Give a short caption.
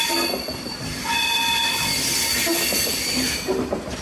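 SBB passenger coaches rolling slowly through a set of switches. Their wheels squeal in repeated high-pitched bursts over a steady rumble, with knocks as the wheels cross the points.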